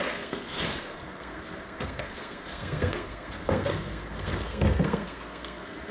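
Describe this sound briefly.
A boxed cat flap being unpacked by hand: cardboard flaps and packaging rustling and scraping, with irregular knocks as the box and the plastic flap unit are handled and set down on a tiled floor.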